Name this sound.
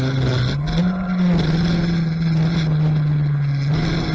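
car engine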